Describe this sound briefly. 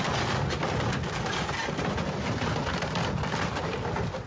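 Concrete pier edge crushing and breaking under a superyacht's bow: a steady, loud crunching full of sharp cracks and snaps of uneven spacing.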